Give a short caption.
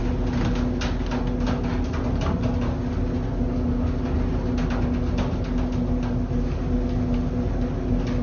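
Fishing vessel's engine running with a steady drone and low rumble, with scattered short knocks and clicks over it.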